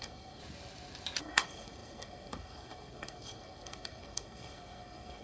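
Light scattered clicks of small screws and a handheld screwdriver being handled and set into a metal rail, with one sharper click about one and a half seconds in.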